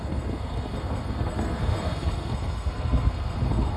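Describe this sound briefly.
Wind buffeting the microphone and road noise on a moving two-wheeler, a steady rumble.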